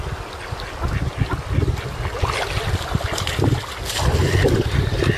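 Wind buffeting the microphone in gusts, a low rumble that grows stronger about halfway through, with scattered short crackles above it.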